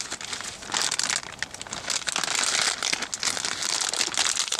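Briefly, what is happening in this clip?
Plastic bag of a self-heating ration pack crinkling and rustling as it is handled and opened.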